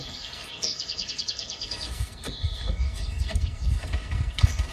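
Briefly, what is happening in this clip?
Songbirds chirping and trilling over and over, with irregular low thumps, knocks and rustling from nearby handling.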